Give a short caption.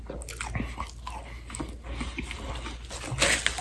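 A man chewing a mouthful of food, with soft wet mouth clicks and smacks.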